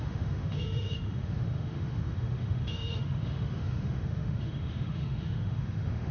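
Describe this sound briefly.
Dense motorbike and scooter traffic passing close by: a steady rumble of many small engines.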